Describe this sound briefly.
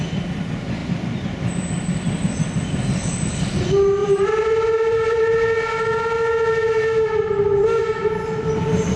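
Steam locomotive running with a steady rumbling noise.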